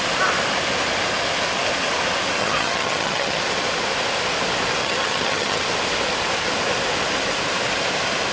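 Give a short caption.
Steady splashing and rushing of a small fountain jet falling into the river water.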